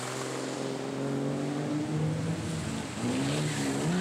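Vintage racing car engine running hard as the car accelerates through a corner; its pitch falls briefly and climbs again about three seconds in.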